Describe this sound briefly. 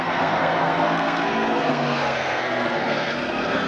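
Several stock car engines running on the track, heard together as a steady din.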